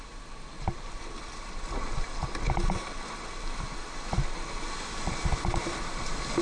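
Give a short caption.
Swollen river rapids rushing steadily around an inflatable kayak, with irregular knocks and splashes of waves and paddle against the boat.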